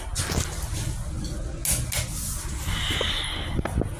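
Hydraulic elevator arriving at a landing with its doors starting to slide open: a few sharp clicks and knocks, then a short hissing whir about three seconds in, followed by two sharp clacks near the end.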